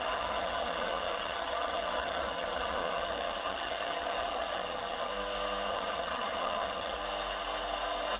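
ICOM IC-R8500 communications receiver tuned by hand across the 17 MHz shortwave band in AM: steady static hiss with a few steady hum-like tones under it. About eight seconds in, a broadcast station's speech comes through.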